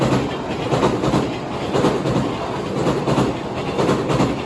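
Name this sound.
train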